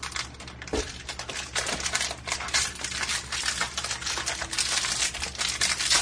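Thin plastic blind-bag wrappers crinkling as two people pull them open by hand, a dense, irregular crackle.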